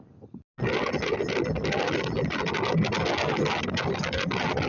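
Car driving at highway speed, heard from inside the cabin: loud, steady road and wind noise with rattling, starting abruptly about a second in.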